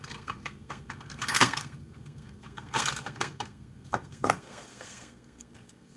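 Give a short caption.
Higher-grit sandpaper and a sanding sponge rubbed quickly back and forth over the plastic of a 1/32 scale model aircraft, in bursts of rapid rasping strokes.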